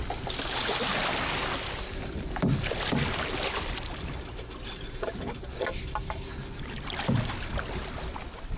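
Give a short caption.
Knocks and bumps of handling in a small boat on the water over a steady noisy background, a handful of sharp hits scattered through.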